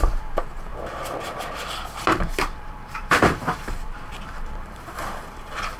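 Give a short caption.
A shrink-wrapped cardboard trading-card box being unwrapped and opened by hand: plastic wrap rustling and tearing, with irregular knocks of the box and card case against a table.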